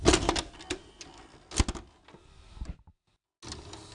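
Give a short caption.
VHS cassette pushed into a Philco VCR, the machine clicking and clunking several times as it loads the tape. After a brief break there is fainter rustling as popcorn is handled.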